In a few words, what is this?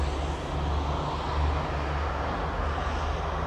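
traffic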